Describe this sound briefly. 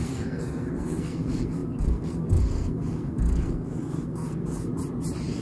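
White block eraser rubbing back and forth over a sketch on drawing paper.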